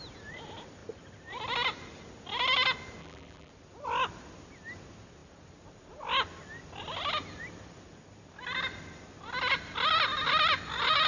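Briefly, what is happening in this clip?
An animal calling over and over.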